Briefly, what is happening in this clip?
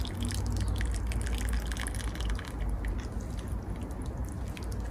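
Water from a garden hose spray nozzle spraying onto and soaking into the soil of a plant pot, with steady splashing and dripping.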